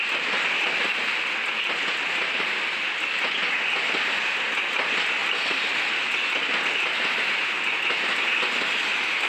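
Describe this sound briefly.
Tank wagons of a freight train rolling past close by: a steady, even rushing noise of steel wheels on the rails that does not let up.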